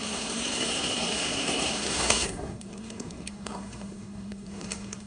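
Electric sewing machine stitching a seam in cashmere fabric, its pitch rising as it speeds up, then stopping abruptly about two seconds in. A few light clicks follow as the fabric is drawn off the machine.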